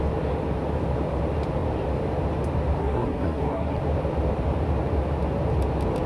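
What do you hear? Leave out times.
Dash 8 Q400 Pratt & Whitney PW150A turboprop and six-bladed propeller heard from inside the cabin while taxiing, as a steady drone and rumble.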